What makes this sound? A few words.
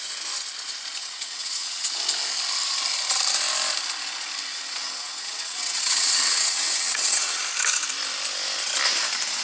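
dirt bike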